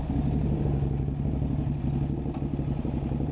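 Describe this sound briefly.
Kawasaki sport motorcycle's engine running at low road speed, its pitch rising and falling again and again as the rider accelerates, shifts and rolls off the throttle.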